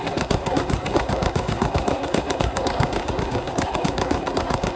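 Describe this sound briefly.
1939 John Deere Model A two-cylinder tractor engine running with a fast, steady popping exhaust beat.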